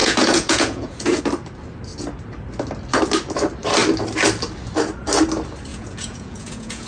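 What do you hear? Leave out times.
Hard plastic ball clattering and rattling over concrete pavers as a corgi pushes it along, in irregular bursts of clicks with short pauses between.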